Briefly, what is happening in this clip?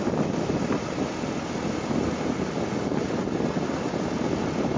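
Steady wind rush buffeting the microphone of a moving motorcycle, with engine and road noise beneath it.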